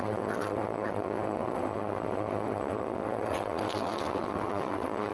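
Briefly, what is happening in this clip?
Wheel balancing machine spinning a Citroën C3 wheel and tyre.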